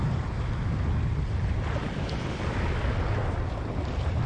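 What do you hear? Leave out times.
Wind buffeting the microphone in a steady low rumble over the wash of waves.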